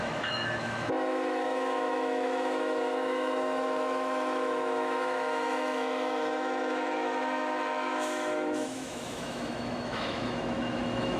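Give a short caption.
Diesel freight locomotives of a BNSF coal train rolling past with a steady rumble of engines and wheels.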